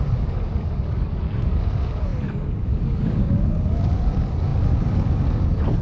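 Wind buffeting the microphone in flight under a paraglider, a heavy, fluttering low rumble. A faint tone slides down and back up about halfway through.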